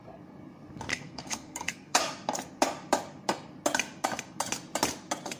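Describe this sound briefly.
A metal pot and spoon clinking and knocking against a glass mixing bowl as cooked elbow macaroni is tipped and scraped into it. The clinks come in bursts.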